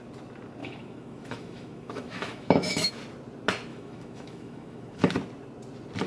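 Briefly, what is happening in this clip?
Chef's knife slicing mushrooms on a plastic cutting board.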